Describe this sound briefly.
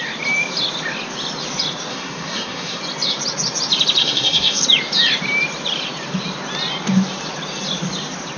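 Songbirds singing.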